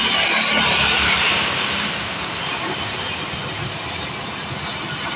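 A motorcycle passes close by, its engine and tyre noise swelling to a peak about half a second in and fading away over the next second, leaving a low background of distant traffic.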